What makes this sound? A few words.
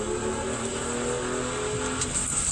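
car engine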